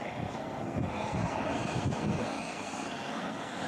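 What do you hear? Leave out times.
Engine and propeller of a radio-controlled Yak 54 aerobatic model plane.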